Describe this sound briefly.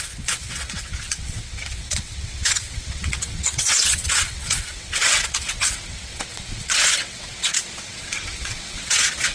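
A model tanker truck being crushed underfoot on concrete.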